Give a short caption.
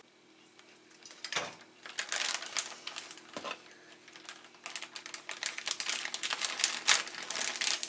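Thin plastic zipper storage bags crinkling and crackling in irregular bursts as they are opened, handled and the roe sacs slid inside, with a few short pauses.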